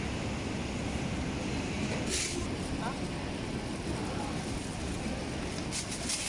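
Thin plastic bag crinkling in two short bursts, a little under two and a half seconds in and again near the end, as live mantis shrimp are tipped into it from a plastic basket, over a steady low background rumble.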